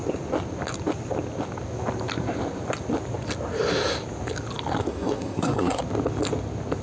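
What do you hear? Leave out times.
Close-miked chewing of pani puri.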